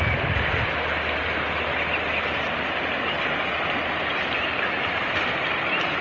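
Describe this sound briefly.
Shallow mountain river running over rocks and gravel: a steady rush of water.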